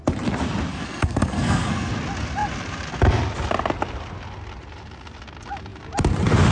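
Aerial fireworks shells bursting overhead: a string of about seven sharp booms at uneven intervals, some in quick pairs, each followed by a rumbling echo.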